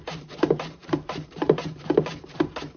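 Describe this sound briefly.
Food being sliced on a plastic mandoline slicer.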